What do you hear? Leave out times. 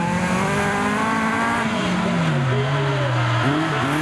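Autocross race cars' engines revving hard around the track, the pitch repeatedly climbing under throttle and dropping as they lift off, with more than one engine heard at once.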